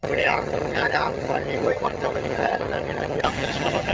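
Surf breaking over shoreline rocks and wind on the microphone, as a steady loud rush, under men talking. A piano tune fades out right at the start, followed by a brief gap before the live sound comes in.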